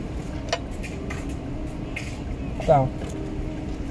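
A few light clicks and rustles of wiring and plastic plug connectors being handled, over a faint steady hum.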